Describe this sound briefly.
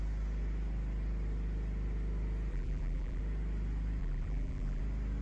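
A steady low hum with an even background noise, unchanging throughout; no distinct strikes or footfalls stand out.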